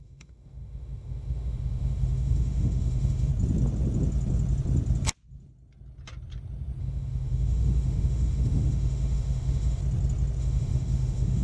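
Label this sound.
rifle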